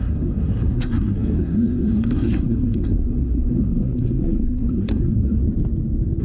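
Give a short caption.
An engine running steadily with a low droning hum. A few light clicks and rustles sound over it.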